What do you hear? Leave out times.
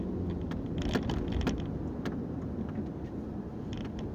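Steady low road and engine rumble heard inside a moving car.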